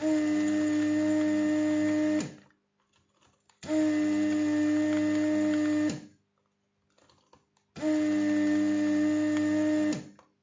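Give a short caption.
Vacuum pump of a Weller WR3M rework station's desoldering gun running in bursts with a steady hum, switched on each time to suck molten solder from the through-hole pins.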